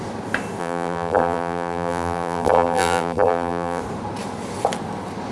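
Chef's knife cutting a whole onion on a plastic cutting board: about seven separate sharp knocks as the blade goes through and strikes the board, the loudest about halfway through.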